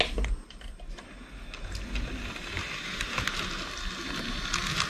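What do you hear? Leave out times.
Minitrix N-scale model of the BR 183 'Fliegender Hamburger' railcar running on model track: a rattling running hiss with scattered clicks.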